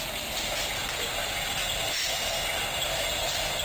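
Battery-powered baby cradle swing running, a steady mechanical whirr and hiss with a faint uneven rhythm, and a brief louder rustle a little over two seconds in.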